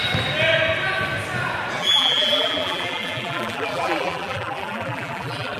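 Indoor kids' football game in a reverberant sports hall: children's voices calling and shouting over the thud of a ball being kicked and bouncing on the wooden floor, with two brief high squeaks.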